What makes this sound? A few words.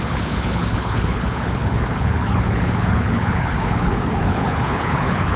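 traffic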